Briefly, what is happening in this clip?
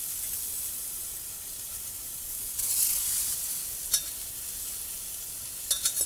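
Food sizzling in hot oil in a frying pan on a camp gas stove.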